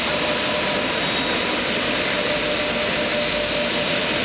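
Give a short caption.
Airbus A380's four jet engines running at taxi power as the airliner taxies past: a steady rushing noise with a held whine.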